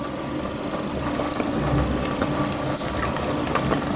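Metal spoon scooping through thick, set homemade yogurt in a ceramic mug: soft wet squelching with scattered small clicks.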